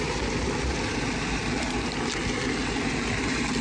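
Steady hiss of a water jet spraying as a tractor's bodywork is washed down, with one sharp click about two seconds in.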